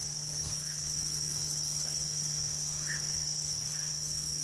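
Night chorus of insects: a steady, high-pitched trill, with a few faint short calls now and then and a low steady hum underneath.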